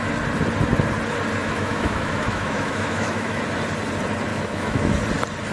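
An excavator's engine running steadily, a low even hum.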